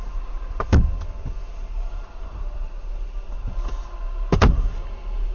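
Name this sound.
handling knocks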